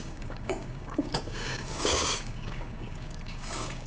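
Two people slurping and chewing spicy fire noodles close to the microphone: a few soft, wet slurps and chewing sounds with small clicks.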